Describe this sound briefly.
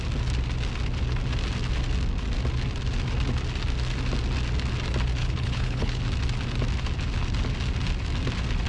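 Heavy rain hitting a moving car's windshield and roof, heard from inside the cabin, over a steady low drone of engine and tyres on the wet highway.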